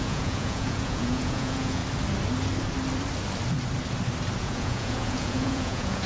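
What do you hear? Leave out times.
Steady heavy rain falling on a tarp canopy.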